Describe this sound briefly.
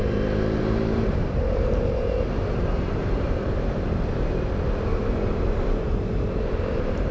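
KTM Duke 390's single-cylinder engine pulling along under way.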